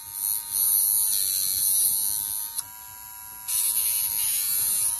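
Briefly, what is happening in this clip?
A small electric motor whining steadily as it spins an HO scale model locomotive wheel. Over it come four long bursts of high scraping as a knife tip is held against the spinning tread to strip off clear coat.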